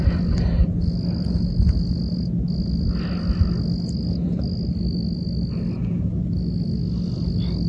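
A high, steady insect trill that keeps breaking off briefly every second or two, over a low rumble of the phone being handled.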